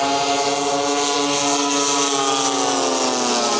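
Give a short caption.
Propeller engines of radio-controlled scale Douglas Skyraider warbird models flying past: a steady engine drone whose pitch climbs a little.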